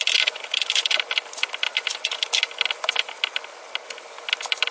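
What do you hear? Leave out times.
Heated straightening brush drawn repeatedly through damp hair: faint, irregular crackling and rustling with a few sharper clicks.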